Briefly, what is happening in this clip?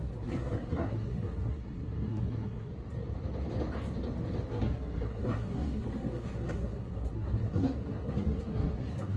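NJ Transit Bombardier MultiLevel coach running at speed, heard inside the car: a flat spot on one wheel pounds in a rapid, regular knock over the train's rumble, insanely loud.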